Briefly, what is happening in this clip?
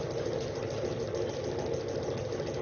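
Homemade pulse motor built on a microwave-oven transformer, running steadily: its magnet rotor spins on a bearing while a magnetic switch pulses the coil.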